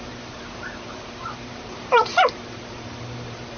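Two short, rising, high-pitched calls from an animal, close together a little past halfway, with a few fainter chirps before them.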